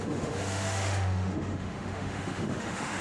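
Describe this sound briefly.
Convoy vehicles passing close by one after another: a police escort motorcycle and race cars. The low engine hum and the rush of tyres and air swell as each goes past.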